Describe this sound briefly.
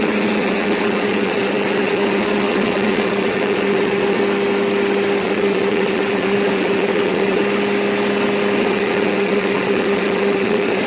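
Paramotor engine and propeller running in flight, a steady drone whose pitch holds constant throughout, over a continuous hiss of rushing air.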